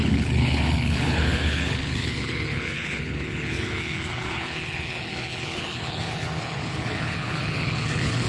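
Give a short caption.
Several racing trucks' engines running at speed together, their pitch rising and falling as they rev and pass, with no let-up.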